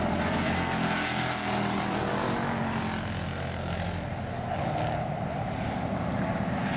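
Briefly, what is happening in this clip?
Several stock car engines running as the cars lap a short oval.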